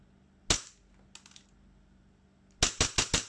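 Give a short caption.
EMG/WE Hudson H9 gas blowback airsoft pistol firing through a chronograph.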